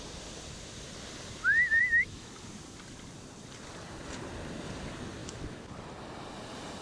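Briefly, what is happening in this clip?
Ocean surf washing up the beach, with wind buffeting the microphone.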